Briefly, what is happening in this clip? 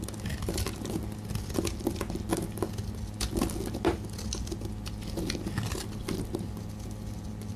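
A snap-off utility knife blade cutting into a bar of dry, hard soap, shaving off curls with irregular crisp crackling scrapes.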